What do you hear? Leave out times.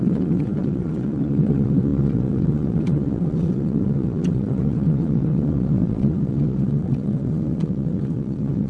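Steady engine and road rumble inside a small car's cabin while it drives.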